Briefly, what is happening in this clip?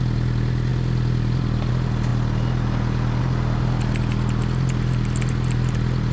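Superbike riding at speed, heard from the rider's helmet camera.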